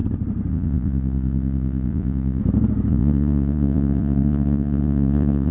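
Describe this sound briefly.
Triumph Scrambler 1200 XC's 1200 cc parallel-twin engine running at low speed.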